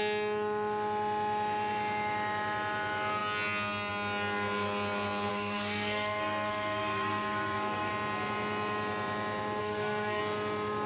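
Sedgwick spindle moulder running steadily with a power feeder, a constant hum with many overtones. A wooden post cap held in a jig is fed past the cutter, with two stretches of cutting noise, about three and a half and eight seconds in.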